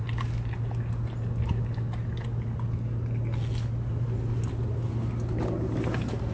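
German Shepherd chewing and biting on a piece of raw chicken, with scattered small crunches and clicks of teeth on bone, over a steady low hum.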